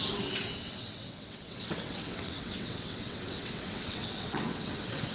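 Outdoor street ambience with faint bird chirps and a couple of short sharp clicks.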